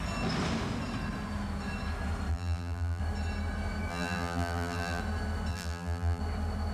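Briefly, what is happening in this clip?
Diesel freight locomotives working hard as they pull a train slowly along, the engines' pitch rising and falling with the throttle, over a high whine that climbs, drops and climbs again.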